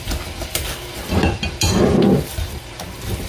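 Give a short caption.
A spoon stirring thick cornbread batter by hand in a glass mixing bowl, with scattered clinks and knocks of the utensil against the glass.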